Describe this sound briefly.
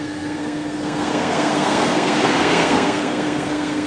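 Steady machine hum on one pitch.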